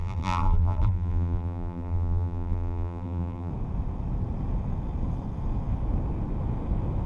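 Wind buffeting a helmet-mounted camera's microphone as a mountain bike coasts fast down an asphalt road, with a steady low rumble of tyres on the tarmac. A brief clatter about half a second in.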